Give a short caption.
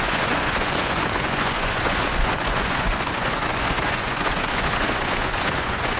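Steady monsoon rain falling, an even hiss of many drops.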